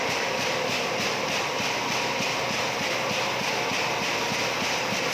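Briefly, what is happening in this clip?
High-speed single-knife paper sheeter running, its cutting knife chopping the unwinding paper web into sheets in a fast, even clatter over a steady machine tone.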